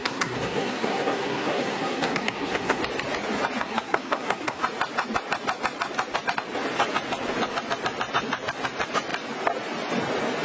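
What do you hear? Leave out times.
A small hammer tapping on bamboo in quick runs of sharp knocks, fixing a bamboo crossbar onto split bamboo poles, over the steady rush of a stream.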